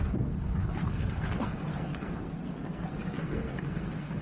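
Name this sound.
water splashing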